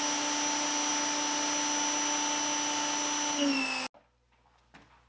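Electric pressure washer motor and pump running at a steady pitch while water sprays from the gun. About four seconds in, it winds down in pitch and cuts off abruptly, as a total-stop pressure washer does when the gun's trigger is released.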